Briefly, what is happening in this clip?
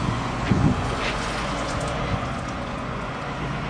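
Volvo EC210BLC crawler excavator's diesel engine running steadily under hydraulic work.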